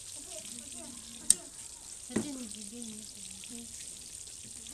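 Hot oil in a wok sizzling steadily as chicken deep-fries, with a sharp click about one and a half seconds in and a softer knock about a second later.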